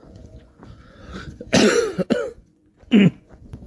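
A man coughs twice: a longer, rough cough a little under two seconds in, then a short one about three seconds in.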